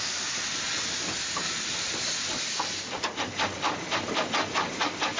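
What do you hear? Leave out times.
Miniature steam locomotive.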